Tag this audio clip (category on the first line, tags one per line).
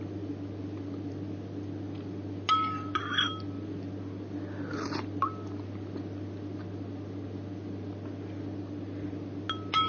Sound effects > Human sounds and actions
food
soup
eating